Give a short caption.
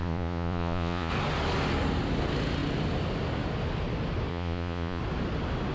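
Steady rumble of a motor scooter riding through dense motorbike traffic, heard from the moving bike: its engine, road noise and wind on the microphone, with other motorbikes swelling past now and then.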